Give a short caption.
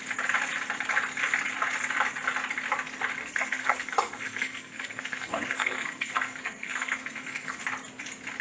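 Battered porgy sizzling and crackling as it fries in hot oil in a skillet, over a steady low hum.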